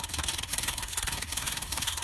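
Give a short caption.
Engine of a 1917 Fitch Four Drive 20-35 tractor idling steadily, with a strong low hum and an even, regular beat.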